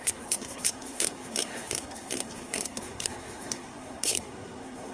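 Ratchet wrench clicking in short, irregular runs as the water pump's mounting nuts are backed off, with a steady low hum underneath.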